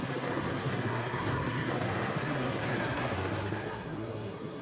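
Street traffic with a motor vehicle engine running, a steady rough rumble that drops away about four seconds in.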